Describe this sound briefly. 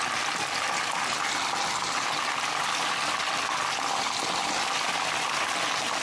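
Boiled chicken pieces frying in hot oil in a pan.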